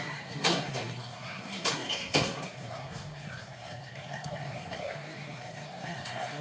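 Kitchen tap running water into a sink, a steady rush, with a few sharp knocks or clatters in the first two and a half seconds.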